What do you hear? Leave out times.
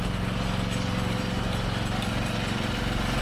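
Small engine running steadily on a walk-behind road line-marking machine while it lays a painted line on the road.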